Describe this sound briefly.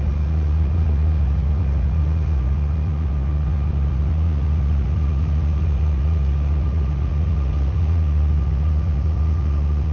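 Steady low engine drone with a faint high whine, heard aboard a car ferry underway.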